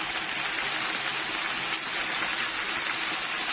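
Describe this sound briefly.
Swiss chard leaves cooking down in a frying pan with garlic and oil, a steady sizzling hiss as the wet leaves give off their water.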